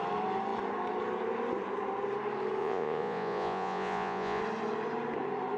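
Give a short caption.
Several Ferrari 488 and 458 Challenge race cars' V8 engines at full throttle, their overlapping pitches climbing again and again as they accelerate up through the gears past the listener.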